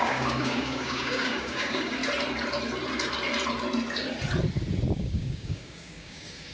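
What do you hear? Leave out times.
Water gushing from a corrugated hose into a partly filled steel tanker tank, splashing and bubbling, over a steady low hum.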